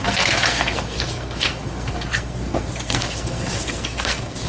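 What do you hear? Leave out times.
Paper rustling and sliding as hands turn the scrapbook-paper pages of a handmade junk journal and slide a loose paper piece in and out of a paper pocket, in irregular bursts with small taps.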